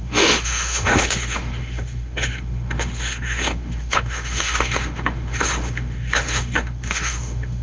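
Paper and card being handled: a stack of notebook pages and its cover rustling and shuffling, with a few light, sharp taps and clicks scattered through.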